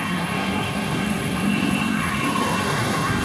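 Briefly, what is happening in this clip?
Helicopter in flight heard from inside the cabin: a steady, loud engine-and-rotor drone with a constant low hum and faint high-pitched whines.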